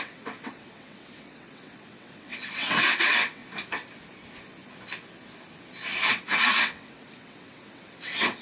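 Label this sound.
cordless drill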